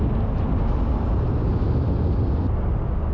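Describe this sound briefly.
Pickup truck driving on a road: a steady rumble of tyre and wind noise with no clear engine note.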